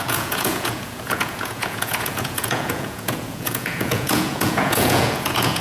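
Plastic interior door-panel trim being handled and pressed into place: a run of irregular light clicks and taps, with a louder rustle about five seconds in.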